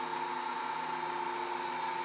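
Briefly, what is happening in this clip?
Lathe powered by a 2 hp three-phase motor on a Huanyang VFD, running steadily at one speed, with a steady high-pitched squeal from the VFD-driven motor over the motor and gear hum.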